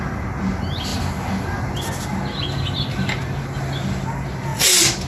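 A 5-gallon plastic bucket of tractor hydraulic fluid being lifted and handled, over a low steady hum with faint high chirps. About four and a half seconds in there is one short, loud creak that falls in pitch.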